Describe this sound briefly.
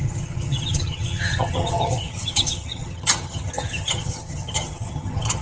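Hens clucking now and then: a few separate calls.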